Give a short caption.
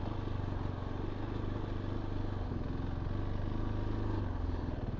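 Single-cylinder four-stroke engine of a KTM 690 Enduro R motorcycle running at a steady speed while being ridden.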